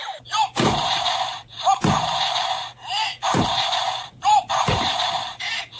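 Plastic DX Zyuohger cube toys being stacked onto one another: five sharp plastic knocks, about one every second and a half, over a thin, choppy high-pitched background that cuts in and out.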